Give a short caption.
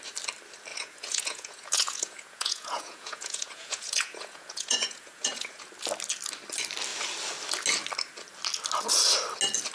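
Close-up chewing of Olivier salad, with a metal fork clicking and scraping on the plate between mouthfuls in an irregular run of short clicks.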